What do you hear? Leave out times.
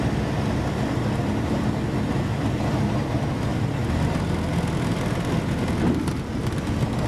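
Tecnam P92 Echo Super's Rotax 912 engine running at reduced landing power, heard from inside the cockpit over steady airflow noise.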